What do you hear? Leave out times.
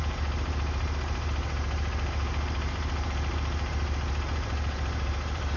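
Norwood HD36v2 portable bandsaw sawmill's engine running steadily.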